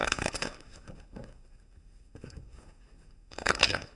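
A deck of tarot cards being shuffled by hand, two loud bursts of rapid card riffling and rustling, one right at the start lasting under a second and another near the end, with softer card rustles between.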